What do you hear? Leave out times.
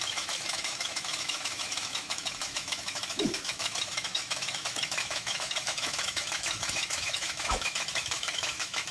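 A small engine running steadily, with a fast, even pulsing.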